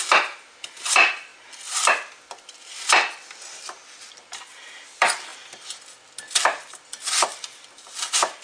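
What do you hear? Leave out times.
Chef's knife cutting peeled Granny Smith apples into cubes, each cut ending in a sharp knock of the blade on a wooden cutting board.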